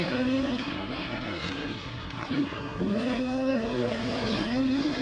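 450-class motocross bike engine under hard throttle, heard from on board, with wind rush on the microphone. Its pitch rises and falls as the rider works the throttle; about three seconds in it drops sharply, then climbs and holds.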